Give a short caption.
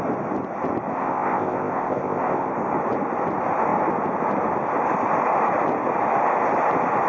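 Yokohama Municipal Subway Blue Line train approaching through the tunnel and running into the station.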